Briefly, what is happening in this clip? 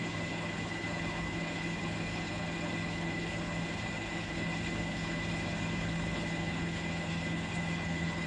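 A steady, unchanging hum with a faint high whine held above it.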